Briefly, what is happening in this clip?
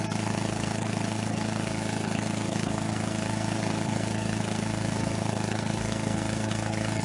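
Gasoline push lawn mower's small engine running steadily at a constant speed, standing still on the grass and not cutting.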